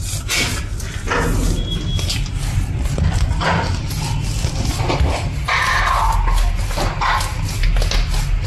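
Soft yeast dough being kneaded by hand on a stone countertop: faint, irregular pats and squishes, over a low steady hum.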